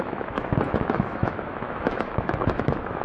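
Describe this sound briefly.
Aerial fireworks display: a continuous rapid string of shell bursts and crackling bangs, with deeper booms mixed in at several points.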